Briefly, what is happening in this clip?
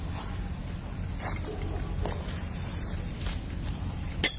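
Steady low outdoor rumble with a faint high steady tone, broken by a few short clicks and knocks.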